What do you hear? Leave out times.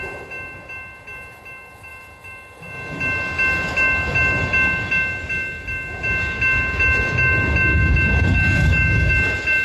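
Freight train of autorack cars rolling past, its wheels rumbling and clacking on the rails.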